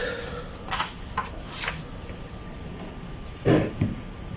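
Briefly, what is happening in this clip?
Paper sheets being turned over and handled on a desk.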